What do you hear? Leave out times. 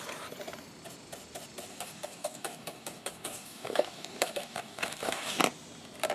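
Hands working a leather holster and its small metal buckle and strap at a workbench: scattered clicks and clinks of metal and tools, with leather rubbing.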